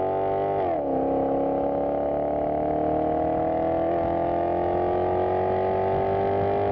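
Maserati GranTurismo V8 through an MC Sportline aftermarket exhaust, heard right at the tailpipe while accelerating. The engine note drops sharply with an upshift about half a second in, then climbs steadily in the next gear.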